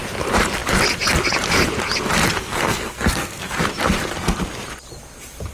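Hands working napa cabbage and seasoning in a plastic basin for kimchi: irregular rustling with small clicks and knocks, dying down about four and a half seconds in.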